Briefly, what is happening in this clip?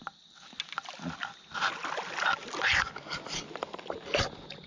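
Shallow river water splashing and sloshing around a wading angler's legs and hands as he releases a bass. The sound comes in a few short, uneven bursts.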